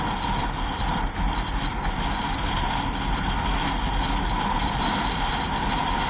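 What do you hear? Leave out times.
Steady noise of a vehicle at road speed: engine and tyre noise with wind rushing over the microphone.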